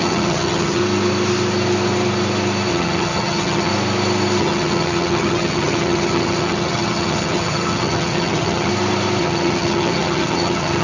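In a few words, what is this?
lathe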